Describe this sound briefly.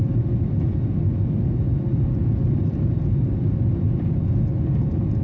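Boeing 737-800's CFM56-7B turbofan engines at takeoff thrust, heard from inside the cabin over the wing.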